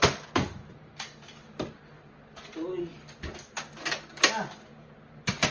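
Nerf blasters firing and foam darts striking surfaces in a string of sharp, irregular clicks and snaps, with a quick cluster of them near the end.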